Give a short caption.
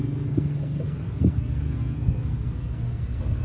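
Egg grading machine running: a steady low motor hum with a fast, even rhythmic pulsing from its roller conveyor.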